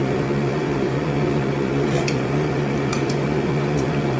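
Steady low background hum, as from a running appliance or fan, under soft eating sounds, with a few faint clicks about halfway through.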